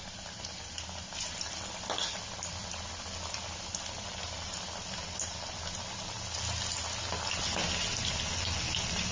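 Marinated chicken pieces deep-frying in hot oil, a steady sizzle with scattered pops and crackles. It grows louder about two-thirds of the way through as more pieces go into the oil.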